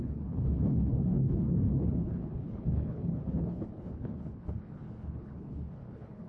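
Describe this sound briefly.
Distant thunder.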